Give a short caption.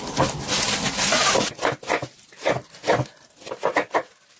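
Chef's knife slicing vegetables on a wooden cutting board.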